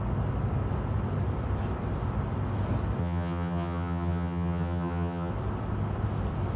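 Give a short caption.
Steady insect chorus: a constant high-pitched drone on two pitches that never lets up, over a low rumble, with a few faint short high chirps.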